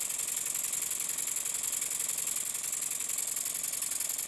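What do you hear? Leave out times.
Jensen 20 toy live-steam engine running fast with belt-driven toy generators: a steady, rapid mechanical clatter with a strong high hiss.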